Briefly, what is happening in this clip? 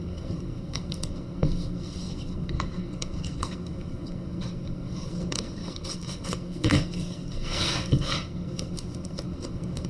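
Blue painter's tape being pulled, torn and pressed along the edges of a wooden box frame, heard as scattered short rips and rustles with light knocks of the frame on the mat.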